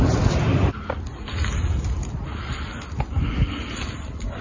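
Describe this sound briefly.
Footsteps crunching and shuffling through deep dry leaf litter.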